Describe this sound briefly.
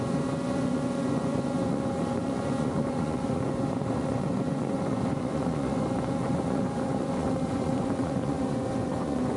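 Quadcopter drone's propellers and electric motors running in flight: a steady hum with several pitches that waver and drift slightly as the motors adjust speed, with a little wind noise on the microphone.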